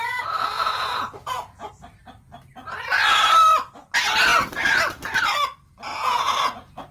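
Chickens squawking and clucking in repeated loud bursts, the loudest and harshest about halfway through, including a chicken held upside down by its legs with its beak open.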